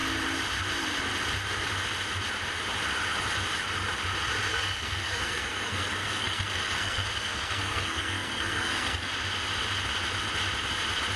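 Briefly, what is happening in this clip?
Motorcycle engine running steadily at cruising speed, with steady wind noise rushing over the microphone.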